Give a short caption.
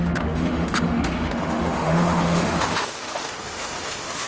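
4x4 pickup truck's engine running as it drives along a rough off-road trail, heard from inside the cab, with road noise and scattered knocks and rattles over bumps.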